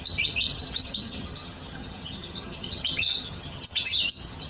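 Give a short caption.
Young European goldfinch starting to sing.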